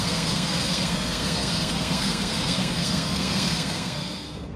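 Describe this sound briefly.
Beechcraft King Air 350's twin turboprop engines running on the ground.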